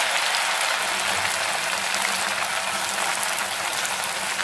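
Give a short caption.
Slices of boiled taro root deep-frying in hot oil.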